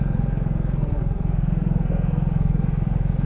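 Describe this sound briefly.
Motorcycle engine running steadily at an even speed, a constant drone with no rises or drops.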